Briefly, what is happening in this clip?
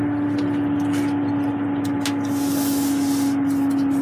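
Bus running at highway speed, heard from inside: a steady engine and drivetrain hum that sinks slightly in pitch, over road noise.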